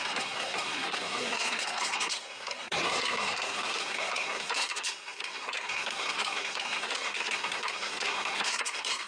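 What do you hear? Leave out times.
Jaeger hit-and-miss engine running, a steady fast clicking of its exposed valve gear and igniter, firing only every couple of revolutions and coasting between.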